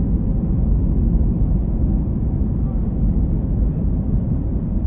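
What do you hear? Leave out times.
Cabin noise of an Airbus A320-family jet on its landing roll: a deep, steady rumble of engines and runway.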